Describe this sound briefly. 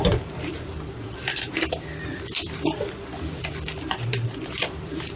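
Hands kneading and squeezing a thick lump of slime, making irregular sticky squelches and small pops.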